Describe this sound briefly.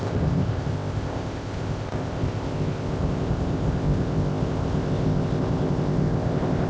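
Wind buffeting the microphone over the steady drone of a motor yacht's engine and water rushing past the hull while under way.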